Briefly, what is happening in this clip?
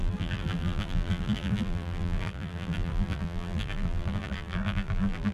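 Wind buffeting the microphone with a heavy low rumble, over a dense run of crunching and clicking from skis and poles on crusted snow.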